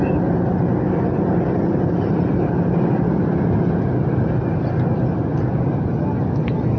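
Steady low drone of a boat engine running.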